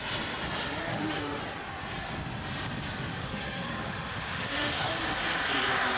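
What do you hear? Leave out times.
Turbine-powered model jet (a Jet Legend F-16) running as a steady rush with a thin high whine, heard across an open airfield, with people talking in the background.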